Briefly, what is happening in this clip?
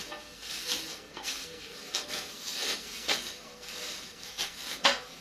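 Plastic grocery bags and packets rustling and crinkling in irregular bursts as they are handled.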